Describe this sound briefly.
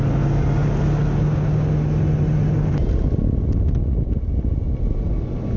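Arctic Cat four-stroke snowmobile engine running steadily at travelling speed, with a constant rush of track and wind noise. The sound jumps abruptly a few times where the footage cuts.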